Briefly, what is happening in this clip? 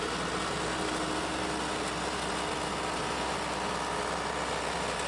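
Tractor engine running with the hydraulically driven rotary head of an olive under-canopy trimmer spinning and cutting low olive branches.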